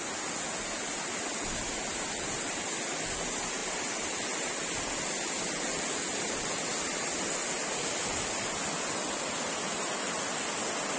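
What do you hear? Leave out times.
Flowing water rushing steadily, a constant even noise with no breaks.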